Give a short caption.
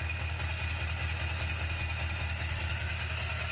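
Scania truck engine idling steadily through an open (straight-through) exhaust, heard right at the tailpipe as an even, rapid pulsing.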